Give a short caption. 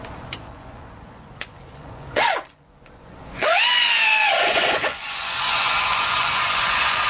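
Air ratchet running down the brake-line banjo bolt on a new front brake caliper.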